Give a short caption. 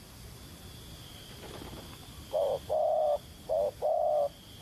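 Dove cooing.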